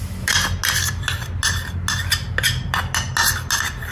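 A small plastic tub knocking and tapping against the rim of a glass mixing bowl, about a dozen sharp, irregular clicks as melted ghee is emptied out of it.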